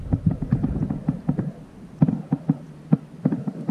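A string of irregular light taps and knocks close to the microphone, made by six-week-old Airedale Terrier puppies moving and bumping about right beside the camera.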